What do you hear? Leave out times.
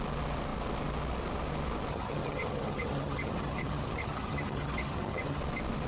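Car engine idling, heard inside the cabin.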